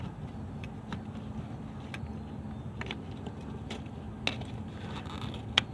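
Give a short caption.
Irregular small clicks, taps and scrapes of a crankshaft position sensor and its wiring connector being handled and worked toward its hole in the top of the transmission bell housing.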